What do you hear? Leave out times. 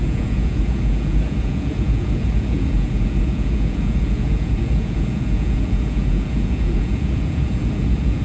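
Cabin noise of a Boeing 737-800 on final approach, heard from inside the cabin: a steady low rumble of its turbofan engines and the airflow, with faint steady high-pitched tones above it.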